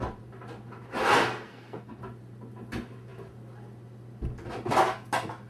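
Off-camera rummaging in the kitchen: a drawer slides open with a short rush of noise about a second in, then a few scattered knocks and a clatter of metal near the end as muffin tins are pulled out.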